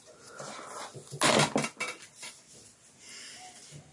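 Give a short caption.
A few scattered sharp clicks and knocks.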